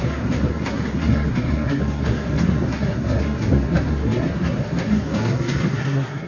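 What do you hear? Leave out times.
1977 Otsein DL-104 washing machine's motor turning the drum.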